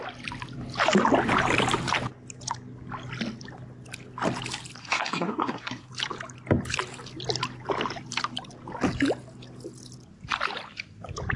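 Kayak paddle strokes on calm water: the blade dipping and pulling through the water with splashes and drips, a stroke every second or two, the loudest about one and a half seconds in.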